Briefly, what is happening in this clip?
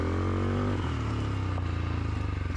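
ATV engine running with repeated revs rising and falling.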